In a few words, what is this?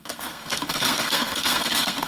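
typewriter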